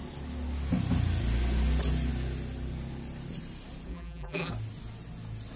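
Stainless-steel pot of water handled on a gas stove, with a low rumble and two metal knocks about a half and one and a half seconds in. Near the end comes a sharp click as the gas burner is lit.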